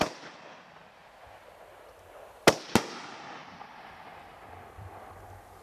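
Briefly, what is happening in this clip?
A 'No Mercy' consumer firework cake from World Class Fireworks firing shot after shot.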